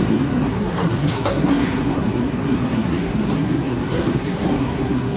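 Gas wok burner turned up: a loud low rumble starts suddenly about a third of half a second in and runs steadily, with a few light metal clinks of a spatula on the wok.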